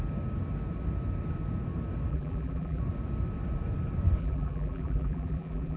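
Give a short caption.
Airbus A321neo cabin noise while the jet moves on the ground: a steady low rumble with faint steady hum tones and a few light clicks and knocks.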